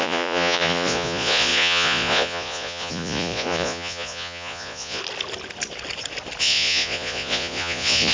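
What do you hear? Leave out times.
A hippo surging through a shallow waterhole.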